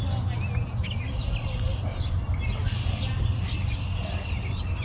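Small birds chirping in quick, high, scattered notes over a steady low rumble.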